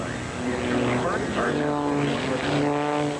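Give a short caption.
Aerobatic biplane's piston engine and propeller running hard overhead, the pitch sliding down and up as it manoeuvres.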